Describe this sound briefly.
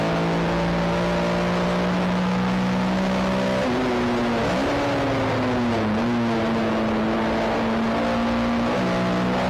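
Honda Civic Type R (FN2) 2.0-litre four-cylinder engine driven hard on track, its note holding at high revs and stepping up and down in pitch with gear changes and braking, over wind and tyre noise.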